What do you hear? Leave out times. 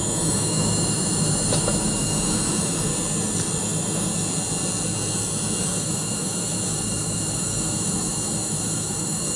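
Small ultrasonic cleaner running with its water circulated by a small pump: a steady high hiss with several constant high tones over a low hum.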